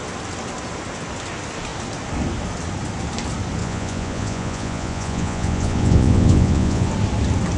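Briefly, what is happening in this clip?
Steady rain during a thunderstorm.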